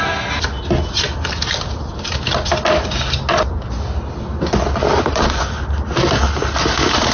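Handling noises on a desktop: a series of irregular sharp taps and knocks as small objects and papers are picked up and set down, the loudest about three seconds in. Near the end a cardboard box is set down and rustles as it is handled.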